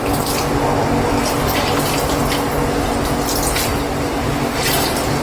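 Orange juice squeezed by hand, dripping and splashing in a few separate drips into water in a wok, over a steady low hum.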